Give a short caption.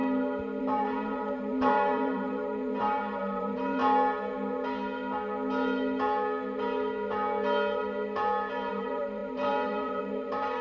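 Full peal of the village church bells of Baldenheim.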